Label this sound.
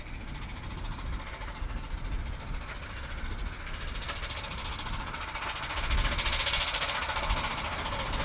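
steam train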